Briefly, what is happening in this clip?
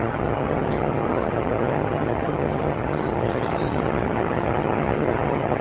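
Steady rush of a waterfall, with a continuous high insect trill over it and scattered brief bird chirps.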